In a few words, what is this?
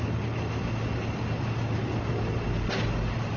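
tennis ball machine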